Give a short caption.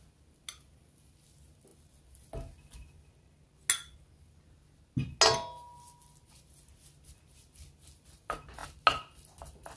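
Kitchen utensils clinking, tapping and scraping against a stainless steel pan and a ceramic bowl as mashed potato is spooned into the pan and stirred. A few separate clinks come first, two of them sharp and ringing.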